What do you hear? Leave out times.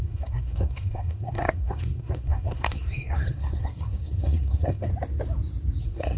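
Francolins pecking and scratching at seed on a wooden stump: a constant irregular patter of taps and scuffs.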